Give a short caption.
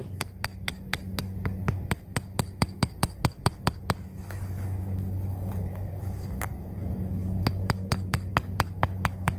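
Claw hammer driving nails through artificial turf.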